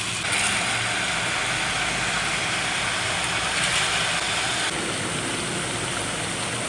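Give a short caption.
Ribbon murukku dough sizzling as it deep-fries in hot oil, pressed in strips from a murukku press.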